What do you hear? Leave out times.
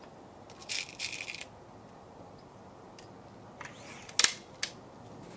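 HW97 underlever spring air rifle being cocked and loaded.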